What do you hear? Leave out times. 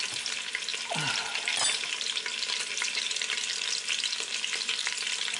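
Olive oil sizzling and crackling in an electric pressure cooker pot heated for browning pigtails, a steady hiss full of tiny pops.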